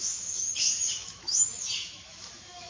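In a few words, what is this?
monkey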